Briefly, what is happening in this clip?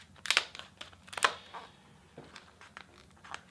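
Boiled lobster shell being cracked and torn open: a run of irregular sharp cracks, snaps and crinkling.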